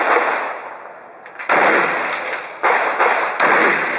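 Shotgun being fired in a practical shooting stage: four sharp shots, coming closer together toward the end, each trailing off over about a second.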